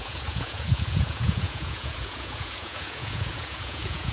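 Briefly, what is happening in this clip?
Shallow creek water running and trickling steadily over flat rock slabs and stones.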